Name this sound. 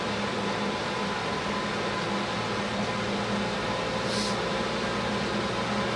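furnace inducer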